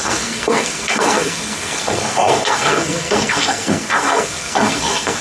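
Hand mixing raw chicken pieces with yogurt and spices in a non-stick pot: irregular short wet strokes, a few a second, with one louder stroke near the end.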